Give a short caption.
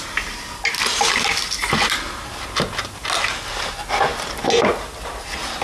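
Irregular knocks and clatter of wooden bass body blanks and metal clamps being handled and set down on a workbench, as the body wings are fitted against a neck-through blank.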